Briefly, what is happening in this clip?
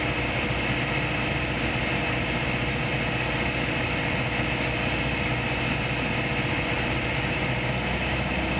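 Piper PA-28 Archer's four-cylinder piston engine and propeller droning steadily in descending cruise flight.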